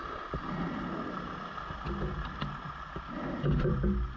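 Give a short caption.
Scuba diver's breathing heard underwater: a steady hiss.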